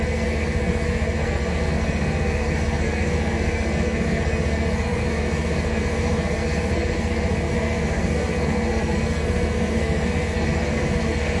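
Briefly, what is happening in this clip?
Heavy rain with a constant low machine hum beneath it, both steady and unbroken.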